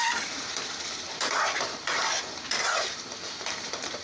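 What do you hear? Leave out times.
Metal spoon stirring and scraping through a thick lentil curry in a metal pan.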